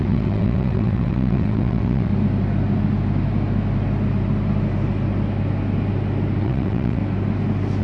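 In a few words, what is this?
hum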